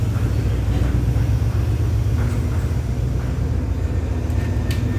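Diesel engine of an Alsthom diesel-electric locomotive running with a steady low rumble beside a standing train. A sharp knock comes near the end.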